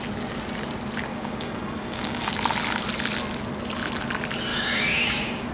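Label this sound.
liquid pouring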